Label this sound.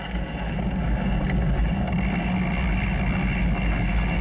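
motorbike engine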